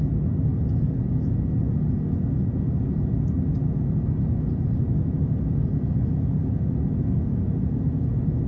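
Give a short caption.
Steady low rumble of cabin noise aboard an Airbus A350-900 in flight, from its Rolls-Royce Trent XWB engines and the airflow past the fuselage, with a faint steady high whine above it.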